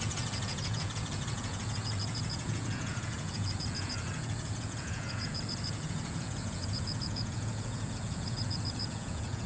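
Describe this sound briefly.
Open-field ambience.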